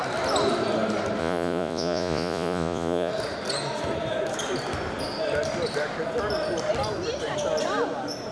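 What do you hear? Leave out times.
Basketballs bouncing on a hardwood gym floor over steady spectator chatter, echoing in a large gym.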